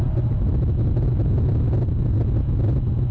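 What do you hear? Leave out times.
Loud low rumble on an outdoor webcam microphone.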